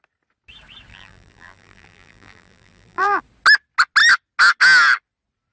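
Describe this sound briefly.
Chinese francolin (gà gô) calling.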